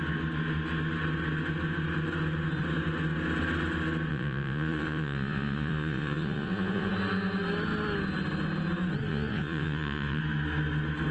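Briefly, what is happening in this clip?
DJI F450 quadcopter's brushless motors and propellers whirring, heard close up from the onboard camera, the pitch sliding up and down several times as the throttle changes in flight.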